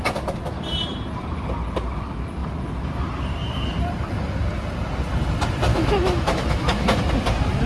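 Darjeeling Himalayan Railway toy train running past close by: a steady low rumble, with runs of sharp clicking near the start and again near the end.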